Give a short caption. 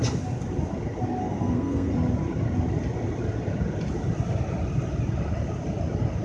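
Car cabin noise while driving on a snow-covered road.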